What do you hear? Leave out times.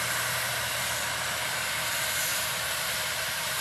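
New Holland T7.290 tractor's six-cylinder diesel engine running steadily under load, pulling a Horsch Serto 12 SC seed drill as it works the soil, with a steady rushing noise from the drill over the engine's hum.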